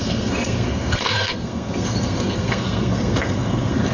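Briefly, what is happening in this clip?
Outdoor city ambience: a steady low rumble of traffic with small birds chirping on and off.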